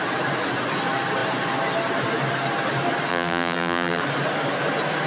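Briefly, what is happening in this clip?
Steady hum and hiss of factory machinery on a sanitary napkin and diaper production line.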